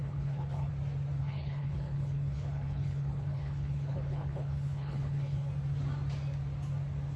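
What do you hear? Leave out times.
Loud, steady low hum of commercial kitchen ventilation, with faint voices underneath.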